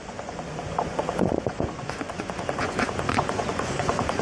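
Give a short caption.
Handling noise on a handheld camera.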